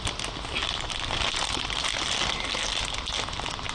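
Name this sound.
plastic bag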